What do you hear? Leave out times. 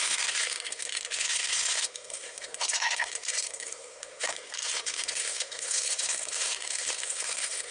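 Gold metallic foil wrapping paper crinkling and rustling in irregular bursts as it is folded and pressed around a gift box.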